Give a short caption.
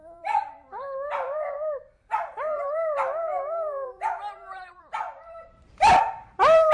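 Small dog howling in long calls with a wavering pitch, one after another, broken by a few short, sharp barks.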